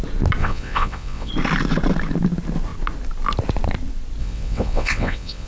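Milkshake sucked up through a straw, close to a clip-on microphone: a run of many small wet clicks and sucking noises.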